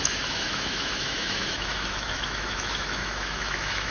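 Rice-flour vadas deep-frying in hot oil in a wok: a faint, steady sizzle and bubbling of the oil, with one faint tick near the start.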